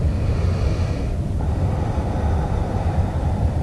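A person's breath through the nose, close to the microphone, during the first second and a half, then only a low steady hum.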